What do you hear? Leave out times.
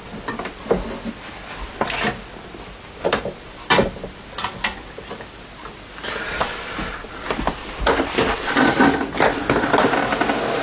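Scattered light clicks and knocks from handling the chassis of an old valve television.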